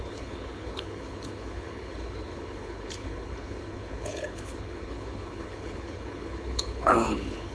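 Wet squishing of rice and prawn curry being mixed by hand, with chewing and small clicks. About seven seconds in comes the loudest sound, brief and falling in pitch.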